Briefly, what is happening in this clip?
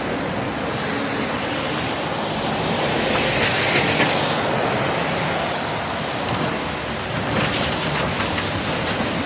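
Cars and a truck driving one after another over a railway level crossing.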